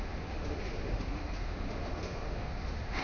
Siping Road, Yangpu District - Line 10(Shanghai metro)
from Wujiaochang station to Siping Road station, Binaural recording, Zoom H6+ Soundman OKM II
Shanghai, China, 23 November 2013, 09:58